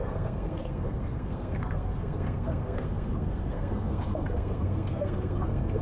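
Steady rush of a shallow river current, with small scattered trickles and splashes.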